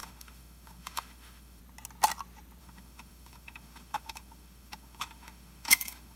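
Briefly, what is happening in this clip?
Scattered clicks and taps of hard plastic as a toy front-loader garbage truck's lift arms are worked by hand, raising and tipping a small toy dumpster.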